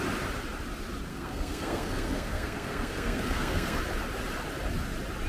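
Sea waves washing onto a sandy beach, with wind rumbling on the microphone.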